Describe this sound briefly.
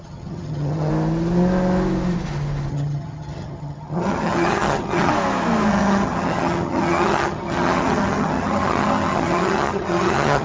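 Vehicle engine revving up and down over and over.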